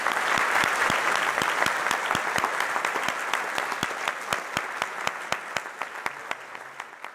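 Audience applauding, loud at first and then gradually thinning out and fading.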